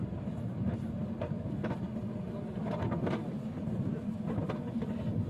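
JCB backhoe loader's diesel engine running steadily under load while the backhoe digs, with a few sharp clanks from the bucket and arm.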